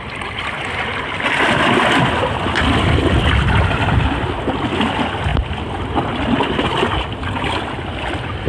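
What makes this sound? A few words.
sea waves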